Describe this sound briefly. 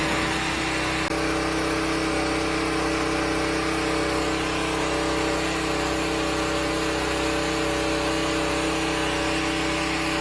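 The 13-horsepower high-pressure sewer jetter's engine runs steadily while the jetting hose is fed down a clogged drain to blast it clear.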